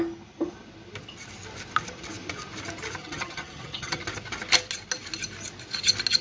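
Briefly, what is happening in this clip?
A wire whisk beats a thin semolina-and-flour batter in a glass bowl, its wires clicking and tapping against the glass in a quick, uneven rhythm.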